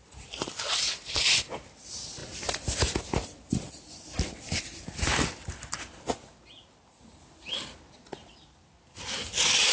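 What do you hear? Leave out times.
Handling noise: a hand and arm rubbing and brushing against a phone's microphone, in irregular scraping and rustling bursts with short gaps between them.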